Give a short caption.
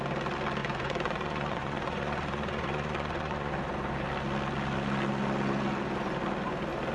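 Single-rotor helicopter hovering low with a load slung beneath it on a long line, its rotor chopping rapidly and steadily over the turbine's whine.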